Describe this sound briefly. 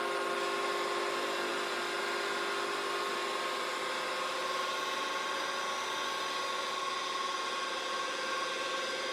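An electric power tool's motor running steadily with a whine made of several steady tones.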